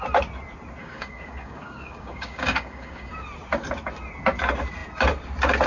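Clear plastic fuse box cover being pushed and worked against the fuse block, a scatter of small plastic clicks and knocks with one sharp click about five seconds in. The cover won't snap shut because the cable fitted to the box is too thick.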